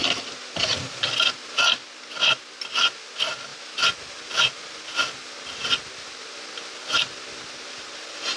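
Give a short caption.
Hand ratchet wrench clicking in repeated swings as the knuckle bolt at the rear lower control arm is backed out.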